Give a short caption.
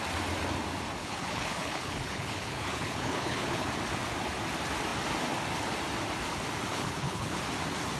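Small sea waves breaking and washing over rocks and concrete breakwater posts: a steady surf wash.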